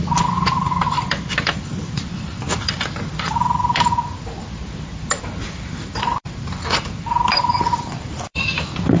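A ratcheting spanner works the belt-tensioner bolt on a Tata Indica's accessory drive, slackening the AC compressor belt. Three short, buzzing ratchet runs come a few seconds apart, among faint metallic clicks.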